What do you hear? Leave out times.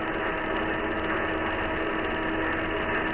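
Circular saw blade spinning steadily with a motor whine.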